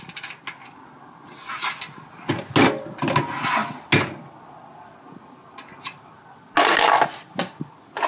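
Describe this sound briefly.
Brass pistol cartridge cases clinking and rattling against metal while being handled at a reloading press during case sizing: scattered sharp clicks.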